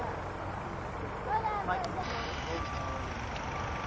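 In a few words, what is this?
aircraft engine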